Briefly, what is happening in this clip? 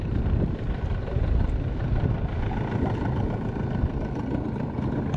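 Steady loud rumbling noise of wind and lapping sea water on an action camera's microphone held just above the waves.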